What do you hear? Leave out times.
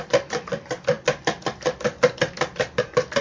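Wire whisk beating an egg in a ceramic bowl.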